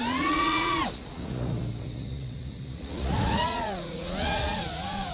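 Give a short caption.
FPV quadcopter's brushless motors whining, the pitch rising and falling with the throttle.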